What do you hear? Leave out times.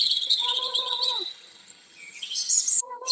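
Kittens meowing.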